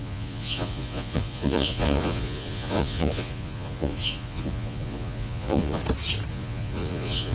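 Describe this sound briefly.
Fingers handling and bending thin jewelry wire: irregular small clicks, ticks and rustling scrapes, a few sharper clicks standing out, over a faint low hum.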